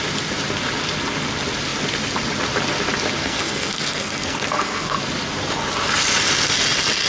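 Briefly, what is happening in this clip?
Masa tortilla deep-frying in hot oil in a cast-iron skillet, a steady sizzle as the puffy taco shell cooks.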